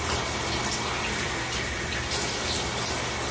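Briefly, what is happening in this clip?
Shower running: a steady spray of water splashing onto wet hair and the tiled stall, with small scattered drips and splashes.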